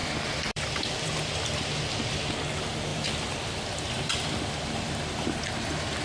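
Beef and vegetables sizzling on a hot grill pan over a portable gas stove: a steady, even hiss with a few light clicks of tongs and chopsticks against the pan. The hiss drops out briefly twice.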